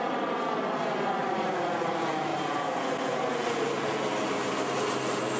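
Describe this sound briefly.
An aircraft flying over.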